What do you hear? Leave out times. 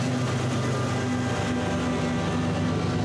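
Loaded coal hopper cars rolling past with wheels clacking over rail joints and some squeal.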